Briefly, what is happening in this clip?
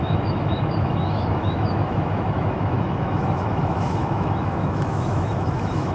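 Steady low rumble of a large ship under way, the container ship with its escort tug.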